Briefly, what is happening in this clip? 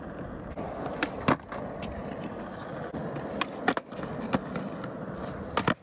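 Skateboard deck and wheels clacking against a concrete ledge as the board is popped and set down on it: repeated sharp clacks at irregular intervals over a steady rushing noise.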